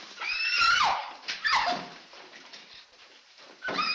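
A woman's high shrieks during a struggle: two short cries that fall in pitch, about a second apart, then a lull before another cry starts near the end.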